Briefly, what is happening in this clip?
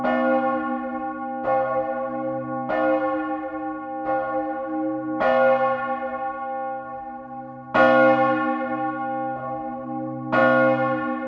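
Great church bell swung in full flight.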